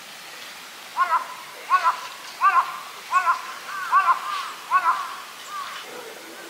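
A crow cawing, six harsh calls in a steady series about one every three-quarters of a second.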